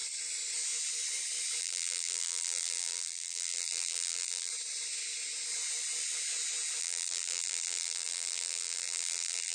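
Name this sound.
file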